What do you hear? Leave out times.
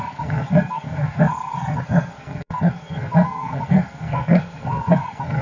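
Leopard calling with its sawing call.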